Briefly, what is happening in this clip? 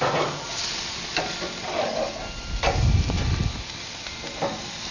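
Beef burgers sizzling on a gas barbecue grill while a long-handled metal spatula slides under them and turns them, with repeated short scrapes and clicks of metal on the grill grates.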